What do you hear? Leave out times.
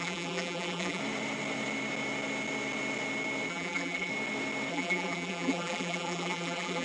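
Steady mechanical drone with a constant high-pitched whine over it, unchanging throughout.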